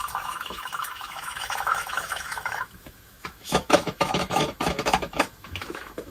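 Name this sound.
pouring liquid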